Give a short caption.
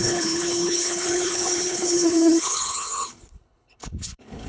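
Corded rotary tool cutting a circular access hole in a fiberglass boat's engine well, running with a steady high whine.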